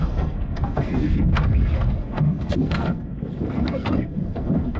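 Wind rumbling on the microphone and water noise around a small boat, with scattered sharp knocks.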